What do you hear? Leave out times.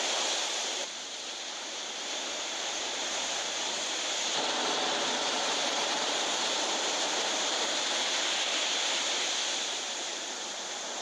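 Ocean surf breaking and washing up the beach, a steady rushing noise whose loudness changes abruptly a few times.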